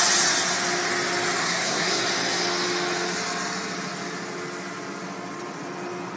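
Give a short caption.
A steady mechanical hum.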